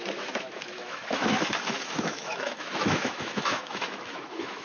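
Crushed ice crunching and rattling as it is scooped and packed into styrofoam boxes for the fish, with scattered knocks; the loudest crunching comes in two spells, about one and a half seconds in and again around three seconds in.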